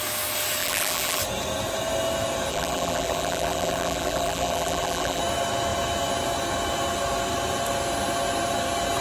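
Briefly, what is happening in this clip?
Vacuum cleaner running with its hose on the valve of a vacuum storage bag of clothes, sucking the air out of it. It is a steady motor note over airflow hiss.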